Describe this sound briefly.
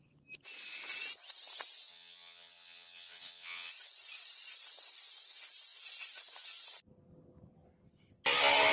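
Power grinders abrading a steel knife blank.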